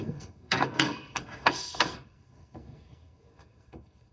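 Someone climbing into the driver's seat of a small utility vehicle's cab: a quick run of knocks, clunks and rustling over about two seconds, then only a few faint ticks.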